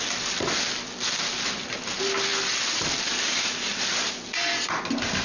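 Clear plastic packing bag crinkling and rustling as it is pulled off and handled, with scattered crackles and a brief squeak about two seconds in.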